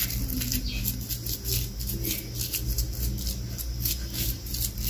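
A spoon working moist ground beef and potato filling in a metal cake pan: soft, irregular little clicks and squishes, over a faint steady low hum.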